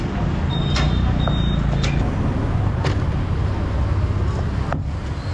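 Cleaver chopping a roasted bird on a thick wooden chopping block: four sharp knocks spaced a second or two apart, the loudest near the end, over a steady low rumble of street traffic.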